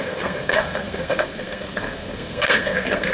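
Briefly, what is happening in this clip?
Plastic balls clattering and clacking around the tracks of an orange three-tier cat tower track toy as a kitten bats at them.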